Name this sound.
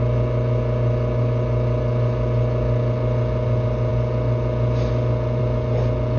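espresso machine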